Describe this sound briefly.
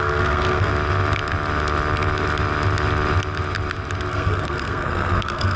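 Motorcycle engine running steadily at highway cruising speed, its pitch drifting only slightly with no hard revving. Wind buffets the microphone, and there is a steady hiss of spray from the wet road.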